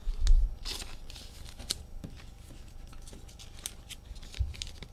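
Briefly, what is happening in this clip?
Hands tearing open a cellophane-wrapped pack of trading cards and handling cards and plastic sleeves: crinkling, tearing and many small clicks.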